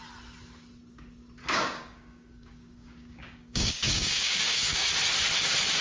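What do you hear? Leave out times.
Dremel rotary tool with a small grinding wheel running at high speed, grinding down the blower's air-intake mount so the new filter adapter clears it; its whine wavers in pitch as it bears on the part.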